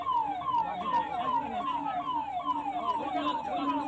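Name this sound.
siren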